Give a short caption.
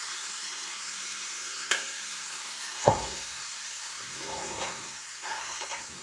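Chopped radish and radish leaves sizzling in a steel pan as the finished dish is stirred with a metal spoon. A steady hiss runs under scattered clicks and scrapes of the spoon against the pan.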